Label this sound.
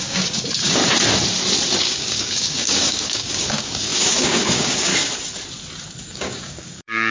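cow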